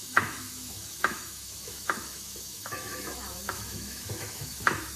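Large kitchen knife chopping on a wooden cutting board: five sharp chops, about one a second and unevenly spaced, over a steady background hiss.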